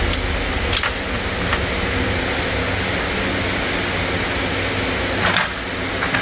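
Plastic intake manifold being lowered onto the engine and seated by hand: several sharp clicks and knocks of plastic against the engine, the loudest about five and a half seconds in, over a steady fan-like hiss.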